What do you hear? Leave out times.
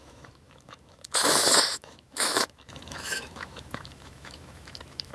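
A person slurping up spicy instant ramyeon noodles in about five loud, short slurps, with wet chewing in between.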